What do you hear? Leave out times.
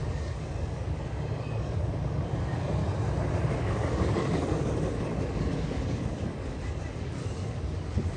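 CSX freight train's double-stack container well cars rolling past, their wheels on the rails making a steady rumble and rattle.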